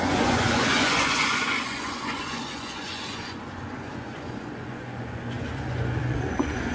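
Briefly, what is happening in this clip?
Cars driving past on a wet road, their tyres hissing on the wet surface over a low engine hum. Two cars pass.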